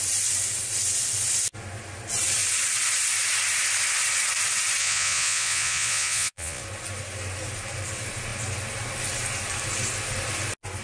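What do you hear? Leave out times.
Dried daikon strips sizzling as they are stir-fried in oil in an iron frying pan.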